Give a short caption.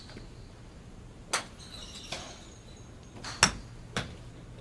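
Golf clubs striking balls on a driving range: a handful of sharp clicks.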